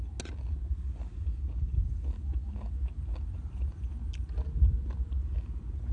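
Close-up chewing of a mouthful of spicy minced apple-snail salad, with many small crunchy clicks, over a steady low rumble.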